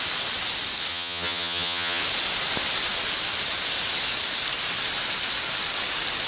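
Chicken pieces frying in hot oil in a skillet, a loud, steady sizzle.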